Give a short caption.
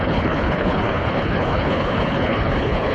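Large waterfall at full flow: a steady rushing of falling water that does not change.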